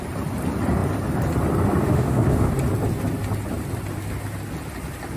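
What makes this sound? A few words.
thunder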